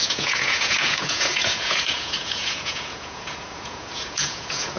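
A square of origami paper rustling and crinkling as it is folded and creased by hand, with light scrapes and ticks of fingers on the paper. One sharp tick comes about four seconds in.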